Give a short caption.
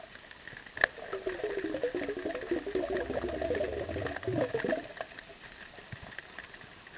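Water sounds at an underwater camera: scattered faint clicks.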